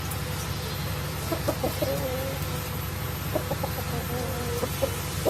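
Young rooster clucking: from about one and a half seconds in, a run of short low clucks with two drawn-out wavering notes, and a few more short clucks near the end.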